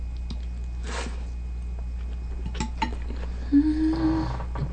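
A person chewing a mouthful of horse-meat sushi. About three seconds in come a couple of sharp clicks as chopsticks are laid on a plate, then a short closed-mouth hummed "mmm" of enjoyment.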